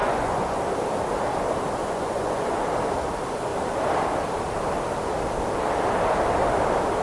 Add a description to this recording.
Wind is gelid and powerful, during a winterly break.